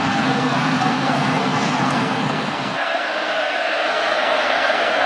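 Stadium crowd cheering after a touchdown, then an abrupt switch about two and a half seconds in to a thinner, steadier crowd noise.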